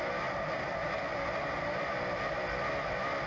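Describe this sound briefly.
Dirt-track race car's engine running hard at racing speed, heard from inside the cockpit as a loud, steady drone with no let-up.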